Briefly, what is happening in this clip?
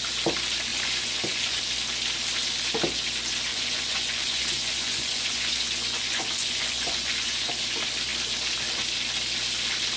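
Chicken leg quarters frying in hot oil, crisping on the outside: a steady sizzle with scattered sharp pops.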